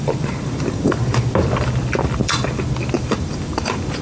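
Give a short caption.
Close-up chewing and crunching of crispy fried pork.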